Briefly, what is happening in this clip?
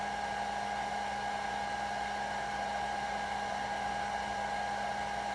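Hair dryer running steadily: an even rush of air with a constant whine from its motor.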